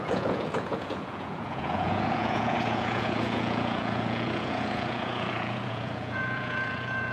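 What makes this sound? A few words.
train horn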